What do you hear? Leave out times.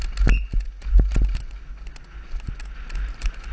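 Mountain bike descending a rough dirt trail, recorded from a helmet camera: heavy wind buffeting on the microphone, with frequent sharp knocks and clattering as the bike hits bumps and roots.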